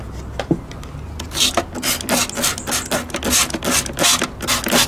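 Hand wire brush scrubbing small steel screws in quick, regular strokes, about two to three a second, starting about one and a half seconds in.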